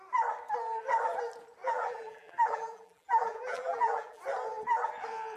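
Hunting hounds barking in a quick, steady string, nearly two barks a second, baying a cougar they have treed.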